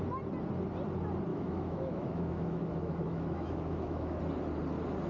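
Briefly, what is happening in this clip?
Street noise: a steady low rumble of road traffic, with faint voices now and then.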